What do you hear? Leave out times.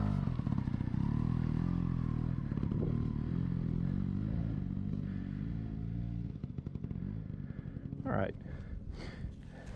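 Dirt bike engine revving up and down again and again as the rear tyre, packed with mud, spins for grip on a slick slope.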